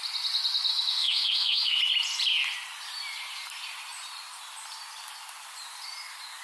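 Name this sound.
bird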